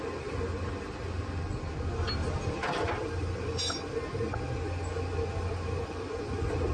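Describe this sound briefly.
Metal-turning lathe running with a steady hum and low rumble, with sharp metallic clinks now and then.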